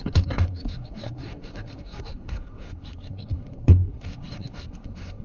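Hands rolling and patting a log of fekkas biscuit dough on a countertop: soft, rapid rubbing and light slaps, with a few dull knocks, the loudest about three and a half seconds in.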